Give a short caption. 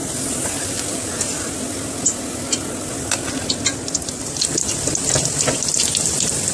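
Dough puffs deep-frying in hot oil.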